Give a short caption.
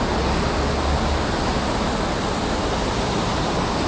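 Steady city street traffic noise from passing cars.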